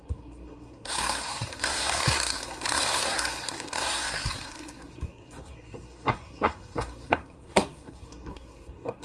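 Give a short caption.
Electric fillet knife running as it cuts through a bluegill, in two stretches.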